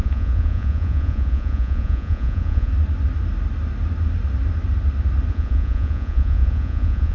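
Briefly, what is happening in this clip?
Steady low rumble inside a Boeing 747 cockpit descending on approach: airflow and engine noise heard through the flight deck.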